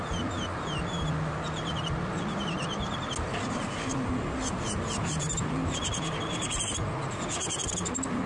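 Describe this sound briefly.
Electric nail drill grinding gel polish off a fingernail with a cylindrical bit.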